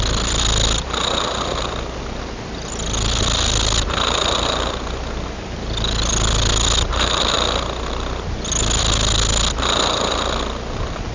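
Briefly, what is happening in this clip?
Domestic cat purring steadily.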